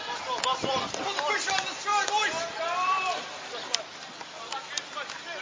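Voices talking in the background, fainter than close speech, with a few sharp clicks in the second half.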